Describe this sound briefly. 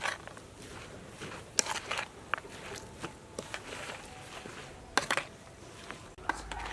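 A metal spoon scraping and clinking against a stainless steel bowl as a moist shredded-vegetable wonton filling is mixed, in scattered sharp clicks and short scrapes.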